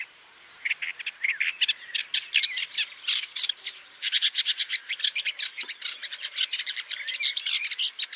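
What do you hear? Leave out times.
Woodchat shrike singing: a fast, continuous stream of short, varied chirps and whistles, thinning briefly a couple of times.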